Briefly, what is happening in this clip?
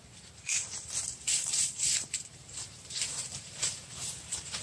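Hand pruning shears snipping the small branches of a young yellow apricot (mai vàng) tree: about a dozen sharp snips at irregular intervals, with brief rustling of leaves around some of them.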